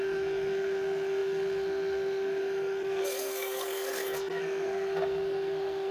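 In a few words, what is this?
mitre saw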